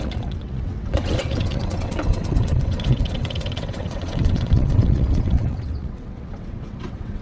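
Tohatsu 3.5 B2 single-cylinder two-stroke outboard being pull-started on the choke: a couple of cord pulls, then the engine catches and runs unevenly. Its sound dips about five and a half seconds in and picks up again near the end.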